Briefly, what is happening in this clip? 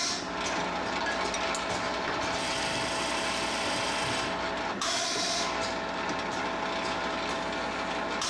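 Automatic rubber-seal deflashing machine running.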